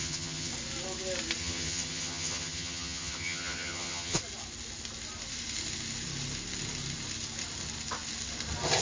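Noodles and shredded vegetables sizzling in a hot wok on a gas stove, with a steady hiss. A single sharp click comes just before halfway. A louder rush of sizzling near the end comes as the wok is tossed.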